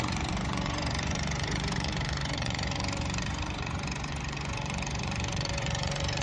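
Terramite T5C loader backhoe's 20 hp Kohler gas engine running steadily as the machine drives and turns at low speed.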